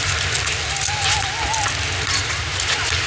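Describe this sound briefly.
Basketball bouncing on an asphalt court.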